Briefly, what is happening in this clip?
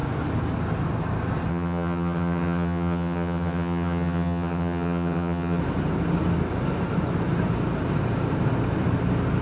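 Steady engine and tyre drone of a car driving at highway speed, heard from inside the cabin.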